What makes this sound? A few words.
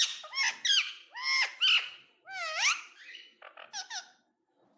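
parakeet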